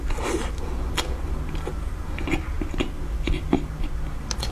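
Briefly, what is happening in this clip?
Close-miked mouth sounds of a person biting and chewing a small soft cake, with many short wet clicks scattered through it.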